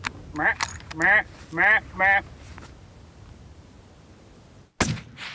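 Four short, wavering vocal calls, then a single hunting-rifle shot about five seconds in, with its echo rolling back off the hills.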